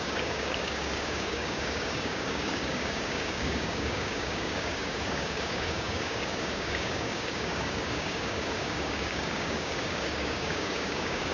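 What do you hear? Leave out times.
Heavy rain falling steadily on foliage and hard surfaces, with water pouring off a roof edge.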